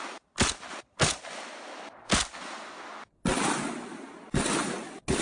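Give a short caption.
Saiga 12 semi-automatic 12-gauge shotgun firing a long string of shots.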